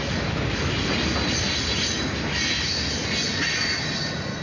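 Freight train of flatcars and tank cars rolling past close by: a steady rumble of steel wheels on rail, with a thin high wheel squeal that grows stronger after about a second and a half.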